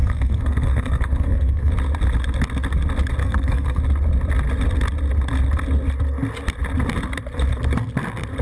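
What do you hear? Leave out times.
Heavy wind buffeting on the bike-mounted camera's microphone, with tyre and trail rumble from a Trek Remedy mountain bike descending a dirt trail at speed.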